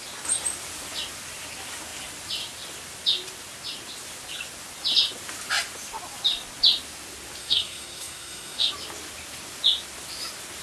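A bird chirping: short, high notes repeated irregularly, about one a second, over faint outdoor background noise.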